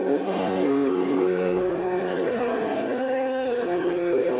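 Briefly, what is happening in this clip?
ACA Super Banshee outdoor warning siren sounding its daily noon blast: a loud, steady howl of several stacked tones whose pitch sinks slightly as it goes.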